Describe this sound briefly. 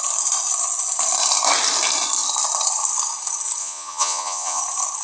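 Ground beef sizzling in a non-stick frying pan as it is stirred with a wooden spatula.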